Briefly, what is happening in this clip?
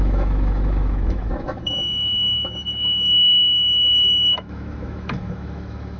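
Yanmar marine diesel engine running.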